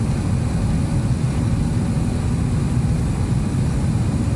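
Jet airliner heard from inside the passenger cabin in the climb after takeoff: a steady, loud, low roar of the engines and airflow through the fuselage.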